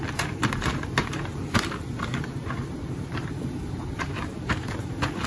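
Irregular crinkling and clicking of an oiled, silver-lined plastic milk packet as fingers press a ball of rice-flour dough flat on it.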